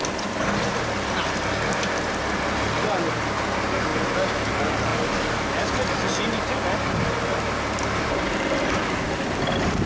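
Fishing boat's engine running with a steady low drone, under a haze of wind and water noise.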